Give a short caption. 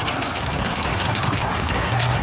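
Rain pattering.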